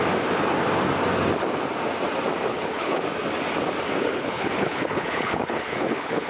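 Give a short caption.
Diesel engines of heavy road-building machines, a motor grader and a road roller, running steadily under work.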